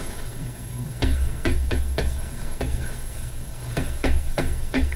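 About a dozen faint, light taps in an irregular rhythm on an iPad Pro's matte paper-feel screen protector.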